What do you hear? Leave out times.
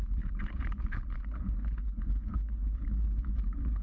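Trek 29er mountain bike rolling fast over a dirt trail: a steady, loud rumble of wind buffeting the action camera's microphone, with tyre crunch and rattling from bumps over the ground.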